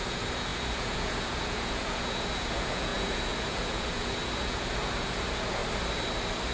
Chiayi Station, TRA, Chiayi City - Station hall
Construction noise, Message broadcasting station, The sound is very loud air conditioning, Sony PCM D50 + Soundman OKM II
Chiayi City, Taiwan, 26 July, ~16:00